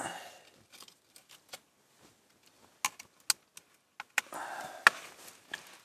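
Multitool knife blade cutting and prying splintered wood out of a broken ski's wooden core at the crack: scattered sharp snaps and clicks, with a short scraping stretch about halfway through and the sharpest snap a little after it. The loose wood fibres are being trimmed away so the break will close back up.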